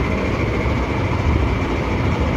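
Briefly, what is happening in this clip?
A steady mechanical hum with a thin whine on top, unchanging throughout.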